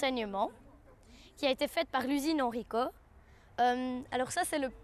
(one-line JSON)
{"title": "Court-St.-Étienne, Belgique - The monument", "date": "2015-05-24 16:50:00", "description": "On this place, there's a monument. A eight years child is explaining what is this monument. It's quite difficult for her.", "latitude": "50.65", "longitude": "4.57", "altitude": "61", "timezone": "Europe/Brussels"}